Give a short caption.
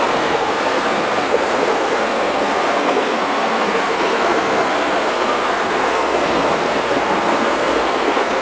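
River water rushing over rocks, a steady, unbroken rush with little low rumble.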